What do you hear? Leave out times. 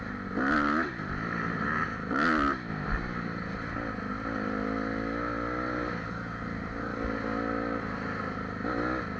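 Honda CRF150R dirt bike's four-stroke single-cylinder engine under riding load.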